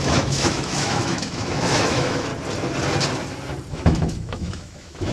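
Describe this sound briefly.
A canoe hull being flipped over, hoisted and slid onto a vehicle's roof rack: a continuous scraping, rumbling noise from the handled hull.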